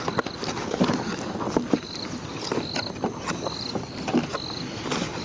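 Solar fence energizer pulsing, with a sharp click about every two-thirds of a second. Short high chirps repeat roughly once a second from about halfway in.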